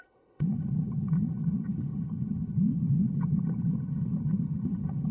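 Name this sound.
crow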